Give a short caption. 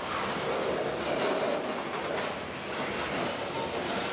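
Freight cars rolling past at close range: the steady rumble and rattle of steel wheels on the rails, with scattered clicks and clanks.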